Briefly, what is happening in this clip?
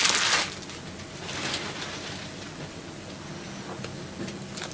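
Foil wrapper of a Panini Phoenix football card pack crinkling and tearing as it is opened by hand.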